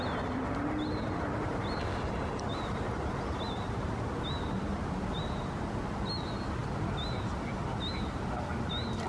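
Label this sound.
bird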